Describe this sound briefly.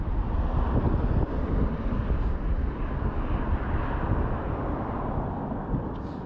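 Wind buffeting the microphone, with steady road rumble, as on a moving e-bike ride.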